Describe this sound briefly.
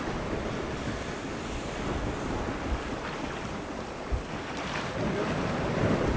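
Sea rushing and splashing past a sailboat's hull under sail at about seven knots, with wind buffeting the microphone.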